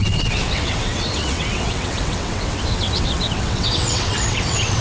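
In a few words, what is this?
birds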